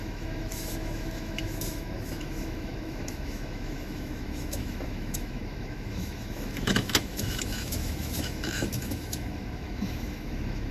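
Car driving slowly, its steady low engine and road rumble heard from inside the cabin, with a few sharp clicks about seven seconds in.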